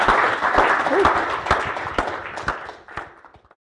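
Audience applauding after a talk, the clapping dying away and ending about three and a half seconds in.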